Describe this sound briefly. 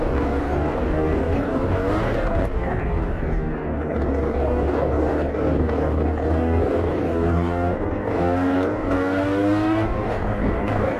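Rotax Junior Max 125cc two-stroke kart engine heard onboard, its pitch falling off and climbing again several times as the kart slows for corners and accelerates out.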